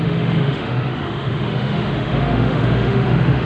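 Steady engine hum with the noise of street traffic.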